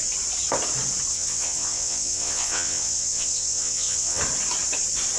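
Pig eating a watermelon slice held out to it by hand, with scattered small crunching clicks, over a steady high insect drone. A single sharp knock about half a second in.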